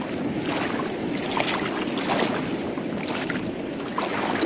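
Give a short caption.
Shallow seawater splashing and sloshing around wading feet, in many irregular short splashes, over a steady rush of surf breaking on the reef.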